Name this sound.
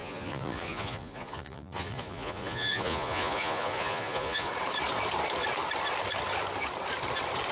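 model train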